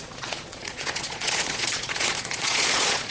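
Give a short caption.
Plastic multipack bag of instant noodles crinkling as it is picked up and handled.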